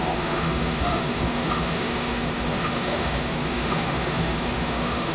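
Storm Vulcan 15AW crankshaft grinder running, its wheel grinding a rod journal of a 454 big-block Chevy crankshaft under coolant: a steady hiss with a low steady hum beneath it.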